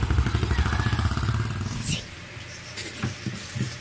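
An engine running with a fast, even pulsing beat, which stops abruptly about halfway through. After that come only faint scattered clicks and knocks.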